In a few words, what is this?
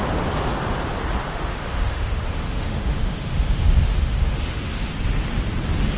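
ship horn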